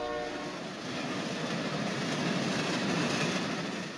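A train's horn holds a chord of several steady tones that stops about half a second in. The train then runs along the track, a rushing rumble that builds and then fades.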